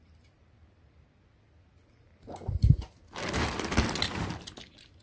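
Thin plastic carrier bag crinkling and rustling as hands rummage through it, starting about halfway in after a near-silent start.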